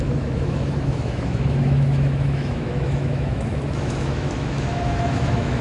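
Steady low hum of an underground metro station's ambience, with a faint brief tone about four and a half seconds in.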